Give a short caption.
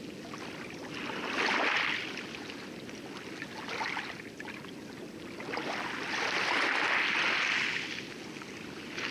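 Light waves lapping and splashing around a small rowboat on a coral atoll lagoon.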